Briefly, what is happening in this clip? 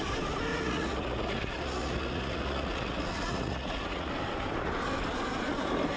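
Steady wind rush and rumble over the microphone, with tyre and drivetrain noise, as a Talaria Sting electric dirt bike is ridden off-road.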